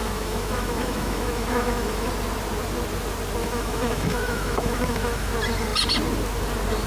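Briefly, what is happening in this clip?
A flying insect buzzing as a steady, wavering hum.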